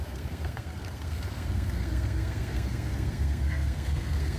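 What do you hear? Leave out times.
Road traffic running steadily.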